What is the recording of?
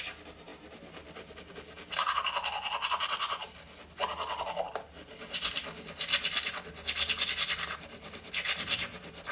Sound effects > Human sounds and actions
HMNMisc brushing teeth MPA FCS2
Person brushing teeth